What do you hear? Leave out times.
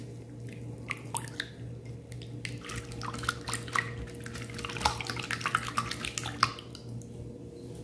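Silicone whisk beating a runny milk, oil and egg batter in a glass bowl.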